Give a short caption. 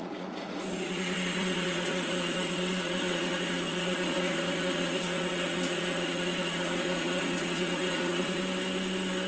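Metal lathe running under power, its motor and gears giving a steady hum and whine while the insert tool cuts the spinning metal hub with a continuous hiss.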